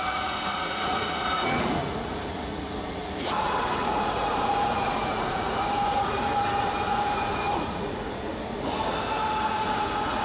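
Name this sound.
air drill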